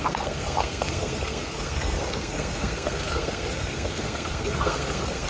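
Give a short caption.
Spring water trickling steadily.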